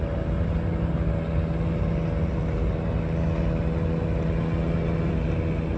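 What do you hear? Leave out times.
A steady engine or motor drone running at an unchanging speed, a low hum with overtones over a low rumble.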